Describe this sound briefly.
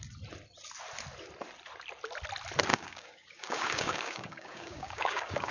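A wet fine-mesh gill net being hauled hand over hand out of the water onto a small boat.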